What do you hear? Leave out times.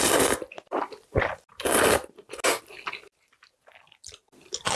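Close-miked eating sounds.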